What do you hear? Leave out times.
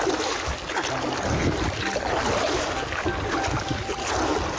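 Wind gusting on the microphone over water splashing and lapping as a kayak is paddled along.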